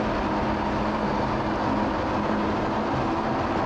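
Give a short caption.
2017 Kawasaki SX-R 1500 stand-up jet ski running at a steady cruising speed: the steady drone of its four-cylinder engine mixed with the rush of water along the hull.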